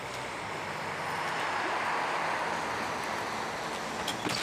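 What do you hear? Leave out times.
A vehicle passing on a nearby road, its noise swelling and fading.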